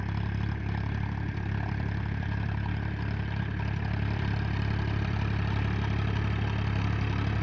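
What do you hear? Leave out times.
Powertrac Euro 50 tractor's diesel engine running steadily under load as it pulls a rotavator.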